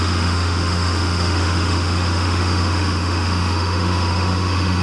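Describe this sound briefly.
International Harvester 956 XL tractor's six-cylinder diesel engine running steadily under ploughing load.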